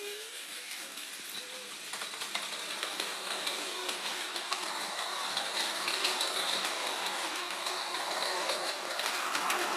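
Small electric motors of toy trains whirring as they run along plastic track, with wheels clicking over the track joins. The whirring grows louder about two seconds in, and the clicking thickens toward the end.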